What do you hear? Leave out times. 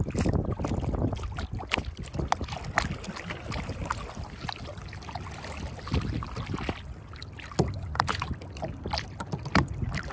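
River water rushing and splashing along the hull of a moving pontoon boat, with many sharp irregular splashes over a low rush, and wind on the microphone.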